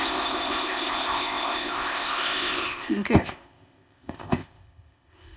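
Handheld hair dryer blowing steadily with a faint whine, switched off about three seconds in. A couple of sharp knocks follow.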